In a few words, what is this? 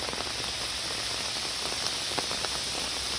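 rain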